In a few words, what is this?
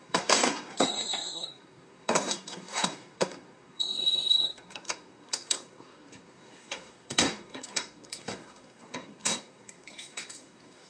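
fire alarm panel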